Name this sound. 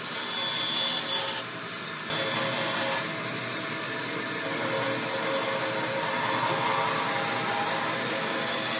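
woodworking tool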